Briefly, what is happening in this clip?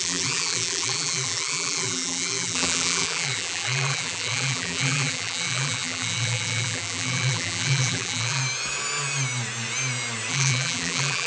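Handheld rotary tool with a small bit running against a metal boot part, its motor whine wavering in pitch as it loads and unloads.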